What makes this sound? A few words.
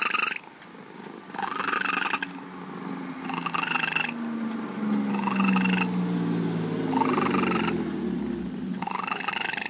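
cat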